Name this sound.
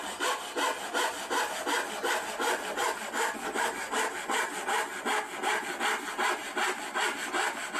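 hand saw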